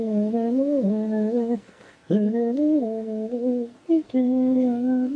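Unaccompanied male singing voice, a solo lead vocal with no instruments, singing long held notes in smooth phrases. It breaks off for a breath about one and a half seconds in and briefly again near the end.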